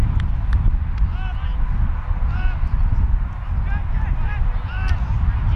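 Wind rumbling on the camera microphone, with short, distant calls rising and falling over it every second or so.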